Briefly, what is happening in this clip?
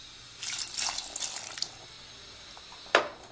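Water poured into a pressure cooker of raw in-shell peanuts.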